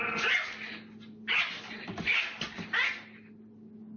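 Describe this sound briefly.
Small puppy guarding its food bowl, growling and snarling at a larger dog in short high-pitched bursts.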